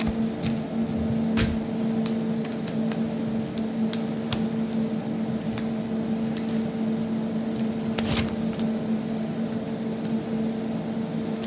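Steady hum of a running machine, with scattered light clicks and rustles of paper handled close to the microphone. The loudest rustle comes about seven and a half seconds in.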